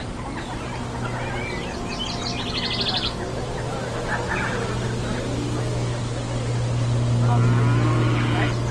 Grantchester Meadows, Cambridge, UK - Grantchester Meadows Late June Evening
Grantchester Meadows on a June evening. Zoom F1 and Zoom XYH-6 Stereo capsule attached to a tree in the meadows along the river footpath. Light wind gently rustling the leaves of the trees, birdsong and passers-by. Quieter than usual (even with the lockdown) given a colder turn in the weather.